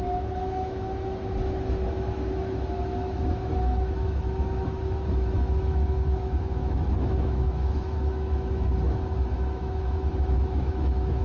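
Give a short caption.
Tram running along its rails, heard from inside the car: a steady low rumble under a constant hum, with a fainter whine that slowly rises and falls.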